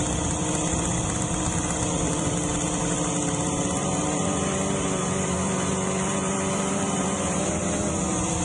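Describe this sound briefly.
Small quadcopter drone's electric motors and propellers buzzing close to the onboard microphone, a steady whine with a hiss over it, its pitch shifting now and then as the drone manoeuvres.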